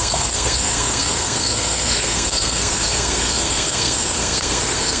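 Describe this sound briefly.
Insects calling.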